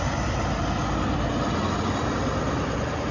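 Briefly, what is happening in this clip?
Heavy diesel semi-trucks running past at close range.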